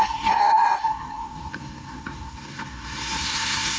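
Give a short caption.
Miniature steam locomotive's whistle.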